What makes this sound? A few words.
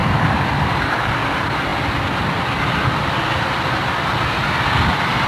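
diesel locomotive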